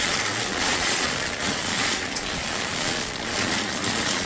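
Rustling and crinkling of parcel packaging being handled, with many small irregular crackles.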